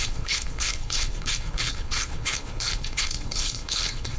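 Steady ratchet clicking, about four clicks a second, from the front drag knob of a Penn Fierce III 4000LL spinning reel being unscrewed by hand to take the spool off.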